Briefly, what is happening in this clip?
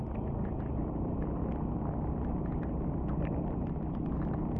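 Steady low rushing road noise of travelling along a rain-soaked road: wind and tyres on wet asphalt, with scattered faint ticks throughout.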